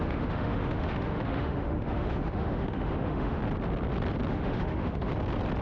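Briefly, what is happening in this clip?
Steady wind rushing over the microphone of a camera mounted on a moving motor scooter, with the scooter's engine and tyre noise underneath.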